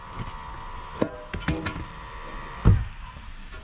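Thin metal baking trays knocking against a wooden table as hot sourdough loaves are tipped out of them: a few scattered knocks, the loudest thud nearly three seconds in.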